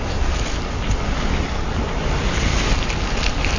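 A steady rushing hiss with a low rumble, like room or microphone noise, under a few faint soft taps and plops as thick peanut soup is scraped from a bowl into a glass bowl.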